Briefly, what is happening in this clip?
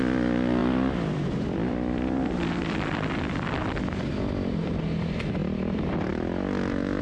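Beta 350 Race Edition's four-stroke single-cylinder dirt bike engine, ridden on a motocross track: it revs up and down over and over, the pitch rising and falling with throttle and gear changes.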